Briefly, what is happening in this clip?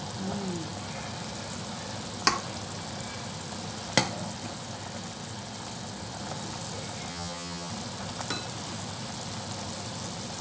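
Pot of beef broth at a rolling boil, bubbling steadily, with a few sharp clinks of a metal ladle against the pot.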